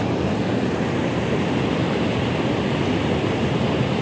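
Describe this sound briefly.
Turbulent floodwater rushing out through the gates of a river barrage: a steady, unbroken rush of churning water.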